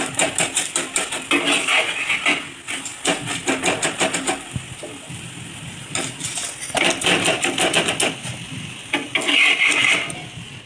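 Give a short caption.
Metal utensil scraping and clinking on a black iron tawa in repeated bursts while a paratha fries in oil, over a steady low sizzle.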